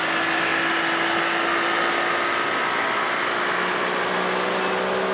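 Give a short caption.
Two-stroke outboard motor running steadily, its pitch creeping slowly upward.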